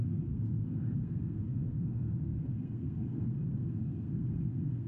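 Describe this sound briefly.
Steady cabin noise inside a jet airliner during the climb: an even, low roar of engines and airflow through the fuselage, without change.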